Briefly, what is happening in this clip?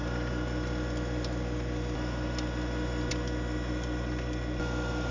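John Deere 1025R compact tractor's three-cylinder diesel engine running steadily while pulling a corn planter row unit through tilled soil. The sound changes abruptly at the shot cuts: it is louder.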